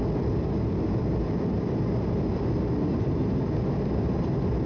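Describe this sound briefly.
Steady in-flight cabin noise of an Airbus A220-300 heard from a window seat: the rush of air over the fuselage blended with the hum of its Pratt & Whitney PW1500G geared turbofan engines. A faint steady high whine runs above it.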